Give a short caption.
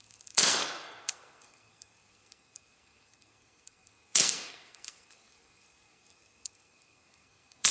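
Beretta 92FS Centurion 9mm pistol firing 147-grain full-metal-jacket rounds through a SilencerCo Osprey suppressor: eight suppressed shots, each a sharp pop that dies away quickly without a long echo.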